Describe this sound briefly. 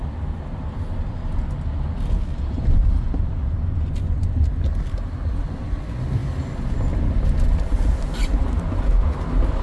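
Kia Soul driving, heard from inside the cabin.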